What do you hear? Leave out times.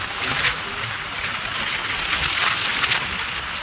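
Wind rushing and buffeting over the microphone of a rider on a Honda SP125 motorcycle.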